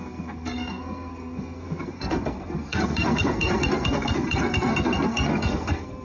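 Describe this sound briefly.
Epiroc HB 10000 hydraulic breaker on a Cat 385C excavator hammering into frozen ground, a fast run of heavy blows in three bouts with short pauses between, during which the excavator's diesel engine and hydraulics run at a steady hum.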